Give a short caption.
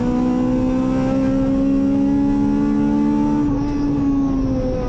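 Rally car engine heard from inside the cabin, pulling under load.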